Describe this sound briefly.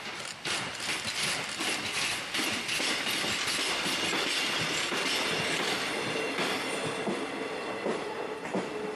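ZSSK class 813 diesel railcar set passing close by, its wheels clicking in quick runs over the rail joints, loudest mid-way as the cars go past.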